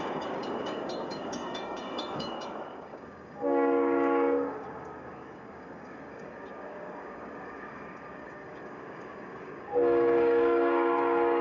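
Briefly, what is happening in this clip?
The noise of a passing train fading away.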